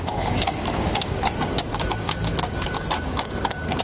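Several horses walking, their hooves clip-clopping in many quick, uneven strikes.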